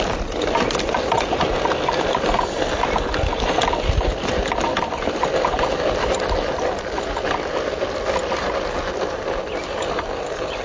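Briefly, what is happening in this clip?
Electric RC scale crawler truck driving over dry, cracked dirt.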